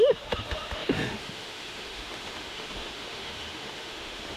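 A voice calls out briefly in the first second or so, then there is a steady hiss of outdoor background noise with nothing standing out.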